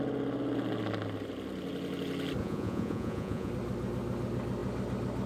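2006 Mustang GT's 4.6-litre three-valve V8 idling steadily just after being started. About two seconds in, the idle turns deeper.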